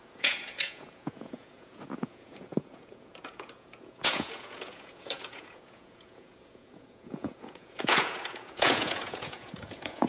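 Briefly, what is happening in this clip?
Dry dead twigs and small branches being snapped by hand for kindling: a long run of sharp cracks at irregular intervals.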